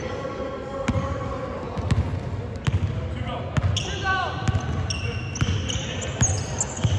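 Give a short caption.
Basketball game in a gym hall: a basketball bouncing on the hardwood court, with players' and spectators' voices echoing through the hall.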